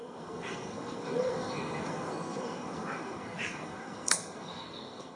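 Outdoor forest ambience with birds calling: several short, low hoot-like notes and a few higher chirps over a steady background hiss, with one sharp click about four and a half seconds in.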